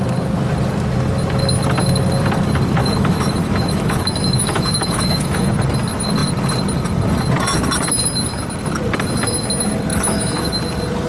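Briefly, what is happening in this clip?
A truck's engine drone and road noise heard from its open wooden cargo bed, with the bicycles and load rattling and knocking a few times.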